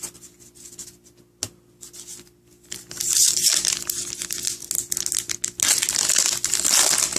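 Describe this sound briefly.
Foil hockey-card pack wrapper being torn open and crinkled in the hands.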